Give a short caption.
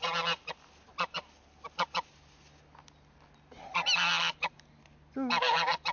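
Domestic goose honking.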